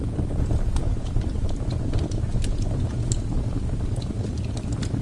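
Wood fire crackling in a fireplace: irregular sharp pops and snaps over a steady low rumble of the burning fire.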